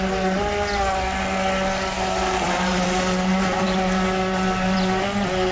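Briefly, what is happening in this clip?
Electric RC model speedboat's motor whining as the boat runs at speed across the water, its pitch shifting a few times.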